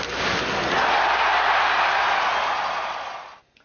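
A loud rushing noise that swells about a second in, then fades away shortly before the end, with a single click just after the start.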